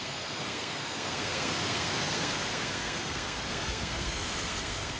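Wind blowing through autumn trees with dry leaves rustling, a steady hiss that swells in a gust about a second in.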